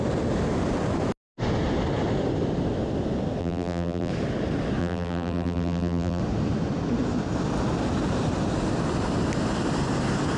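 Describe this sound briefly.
Surf breaking and washing up a sand beach, with wind buffeting the microphone.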